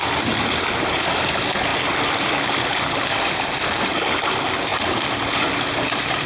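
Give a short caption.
Steady splashing of a swimmer's arms and legs churning the water in a pool lane.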